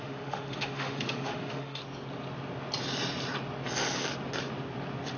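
People eating at a table: chopsticks and dishes clicking, and two short slurps about three and four seconds in, over a steady low hum.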